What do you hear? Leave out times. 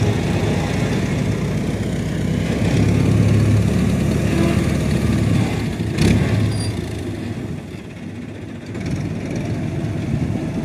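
Front-loader tractor engine running under load as the bucket pushes and spreads a pile of soil.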